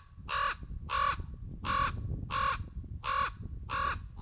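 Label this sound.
raven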